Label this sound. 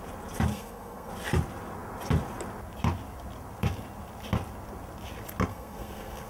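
ball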